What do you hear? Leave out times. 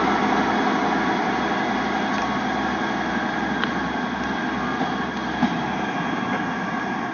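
ScotRail Class 158 diesel multiple unit pulling away, its diesel engine and wheels fading steadily into the distance, with a couple of faint clicks later on.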